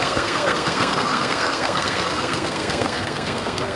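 Small electric motor of a Lego train whirring steadily as the train runs along plastic track, heard up close, with a busy murmur of voices behind it.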